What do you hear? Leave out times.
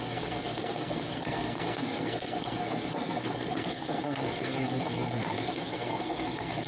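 Wooden spatula stirring a vegetable stew in a wok, with repeated small clicks and scrapes against the pan over a steady low hum.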